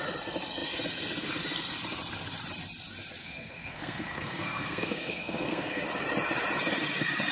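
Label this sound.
RC snowcat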